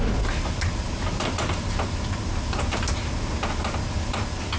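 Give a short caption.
Scattered small clicks and taps as the plastic float bowl of an Evinrude 15 hp outboard carburetor is worked off and the carburetor is handled.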